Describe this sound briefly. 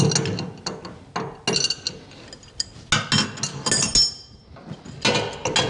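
Metal wrenches clicking and clinking on a steel hydraulic hose fitting as it is threaded into a hydraulic cylinder and tightened, in an irregular string of short metallic clicks.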